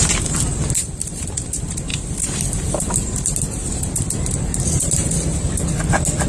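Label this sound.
spoon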